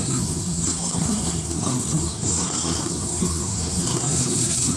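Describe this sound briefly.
Domestic cat purring steadily as it is stroked.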